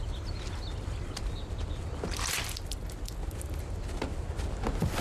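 A few short rustles and soft thumps from people moving on grass, over a faint low outdoor background: one sharp rustle about two and a half seconds in and three quick thuds near the end.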